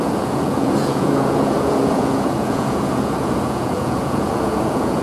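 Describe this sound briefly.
Hino RK8 coach on the move: a steady engine hum over road and tyre noise.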